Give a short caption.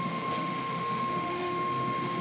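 Automatic tunnel car wash running: water spray and soft-cloth curtains and brushes swishing over a car, over a steady machine hum with a high, even motor whine.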